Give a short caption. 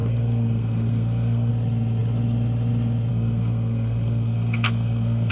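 Mini excavator's diesel engine running steadily, powering a hydraulic drive head that screws a steel screw pile into the ground.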